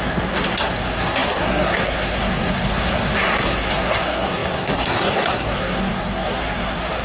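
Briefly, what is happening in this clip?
Caterpillar crawler excavator's diesel engine running steadily as it digs, its note dipping briefly a few times under load, with sharp metallic clanks and knocks from the bucket and arm scattered throughout.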